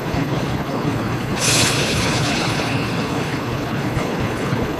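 Tokyu 8500 series electric train rolling slowly to a stop at the platform, a low rumble from its wheels and motors, with a hiss of air from the brakes lasting about a second, one and a half seconds in.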